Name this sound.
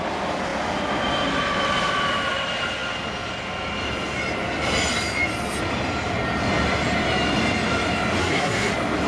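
freight train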